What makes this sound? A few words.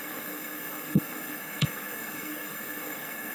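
computer mouse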